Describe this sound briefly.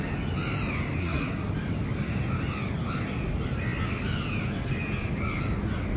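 Many crows cawing, call after call overlapping, over a steady low city rumble.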